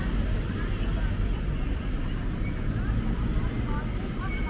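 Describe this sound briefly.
Busy city street ambience: a steady rumble of passing road traffic with passers-by talking.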